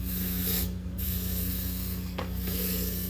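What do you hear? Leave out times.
Aerosol can of starting fluid hissing as it is sprayed into a small Briggs & Stratton engine's intake, in three sprays with short breaks between them.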